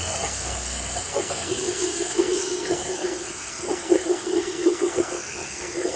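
Aerosol can of brake cleaner spraying in a long steady hiss onto a cast-iron engine block deck and into its cylinder bores, with a rough fluttering rattle underneath from about a second in.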